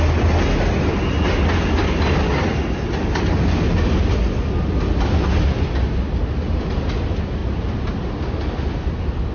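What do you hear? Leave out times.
R160 New York City subway trains running through an elevated station.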